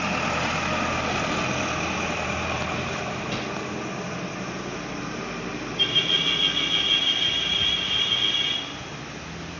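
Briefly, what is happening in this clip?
Road traffic on a hairpin bend.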